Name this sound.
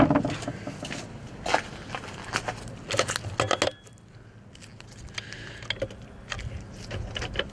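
handling noise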